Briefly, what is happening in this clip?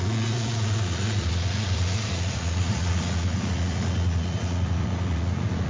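Freight train passing close by: the deep rumble of trailing diesel locomotives gives way to the rolling noise of tank cars on the rails.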